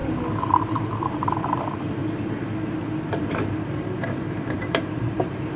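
Espresso poured from a small steel measuring cup into a glass measuring jug, a brief trickle, then several light clicks and clinks as the cup is handled and set aside. A steady low hum runs underneath.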